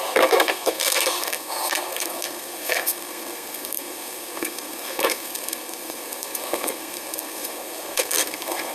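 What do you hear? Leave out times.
Lego Technic plastic parts clicking and clattering as axles, gears and bushings are handled and pushed together by hand. Scattered sharp clicks come in short bursts.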